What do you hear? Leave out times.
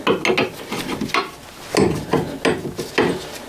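Steel open-end wrench loosening a rusty nut on a suspension bushing bolt in short strokes.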